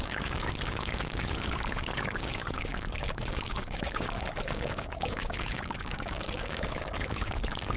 Balanced contact mic immersed in the outflow of Lake Pupuke, among the lava fields